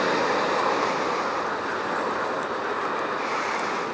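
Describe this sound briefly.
Even rushing jet noise from the Gulfstream G550's two Rolls-Royce BR710 turbofan engines on landing approach, fading gradually as the jet flies away.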